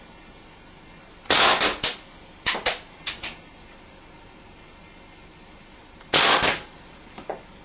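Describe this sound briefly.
Airgun shots at an LCD monitor.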